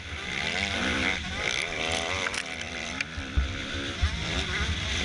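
Motocross bike engine revving up and down as the rider accelerates and shifts on a dirt track, with a hiss of wind on the camera microphone. A few low thumps come in the second half as the bike runs over bumps.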